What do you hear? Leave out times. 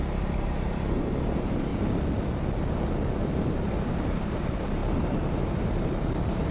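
Bajaj Dominar 400 motorcycle riding at road speed: a steady rush of wind and road noise, with the single-cylinder engine running evenly underneath.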